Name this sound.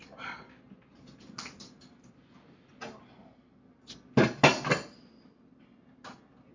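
dishes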